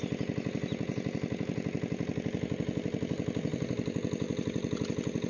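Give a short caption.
A small engine running steadily at constant speed, with a fast even pulse.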